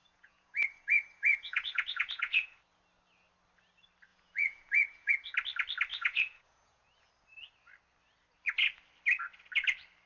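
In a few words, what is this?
bird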